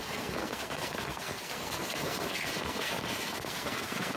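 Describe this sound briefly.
A steam-hauled train running at speed, heard from the carriage right behind NSW 30 class tank locomotive 3016: a steady rush full of rapid, irregular clatter, with wind buffeting the microphone.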